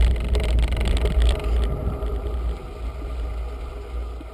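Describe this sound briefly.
Felt Edict Elite mountain bike being ridden along a rough dirt and gravel track: a steady rumble of wind buffeting the microphone, with tyre and frame rattle.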